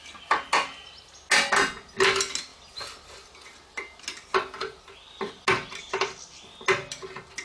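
Handbrake shoe adjuster inside the rear brake disc of a 2014 Hyundai Santa Fe, worked with a screwdriver through the disc's access hole. It gives irregular sharp metallic clicks and clinks as it is backed off a few clicks from locked solid, and several of the clicks ring briefly.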